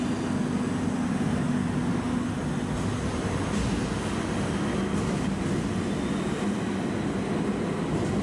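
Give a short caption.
JR Hokkaido 721 series electric train pulling out of the station platform: motors and wheels run steadily as the cars move past, with wheel-on-rail clatter.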